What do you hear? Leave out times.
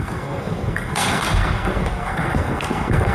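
Table tennis rally: the ball clicking sharply off rackets and the table, a few separate hits.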